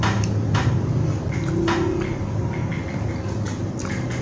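Close-up eating sounds: chewing, with soft wet mouth clicks and smacks scattered through and coming faster near the end.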